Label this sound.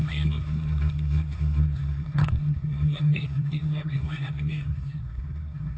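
car engine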